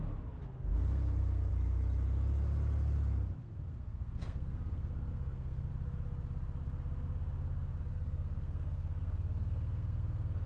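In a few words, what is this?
forklift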